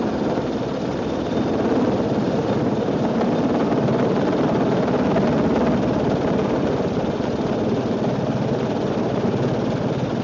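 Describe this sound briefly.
AgustaWestland AW101 helicopter hovering alongside a ship: loud, steady rotor and turbine noise with a low hum underneath.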